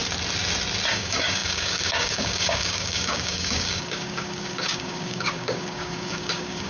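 Slotted spatula stirring and tossing quinoa and vegetables in a frying pan, with irregular scrapes and taps against the pan over a steady sizzle of the food frying.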